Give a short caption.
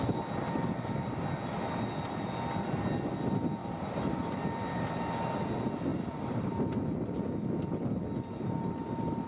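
Steady drone of a parked jet airliner and apron machinery.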